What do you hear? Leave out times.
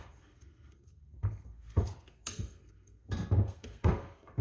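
A small screwdriver prying a snap ring out of its groove on a Fox shock body, with irregular sharp metal clicks and scrapes of steel on steel.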